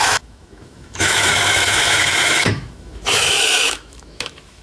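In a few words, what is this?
drill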